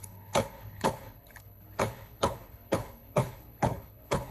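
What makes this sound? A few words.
baking tin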